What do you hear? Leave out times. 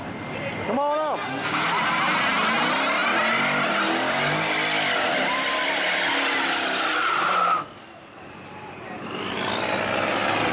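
A Dodge Charger's engine revving hard with tyres squealing in a burnout. After a sudden cut, a lifted Dodge Ram pickup's engine revs up as it spins its tyres on the wet street and pulls away. Crowd voices run underneath.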